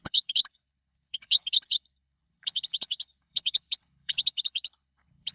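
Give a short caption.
European goldfinch twittering.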